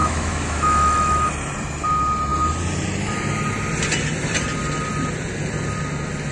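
Reversing alarm on heavy road-building machinery beeping steadily, about one long beep a second and growing fainter, over the low rumble of a diesel engine that drops away about halfway through.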